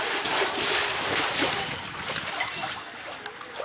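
Water splashing and churning under an inflated clear plastic water-walking ball as it rolls across a shallow pool. The splashing is loud at first, then eases to lighter sloshing about halfway through.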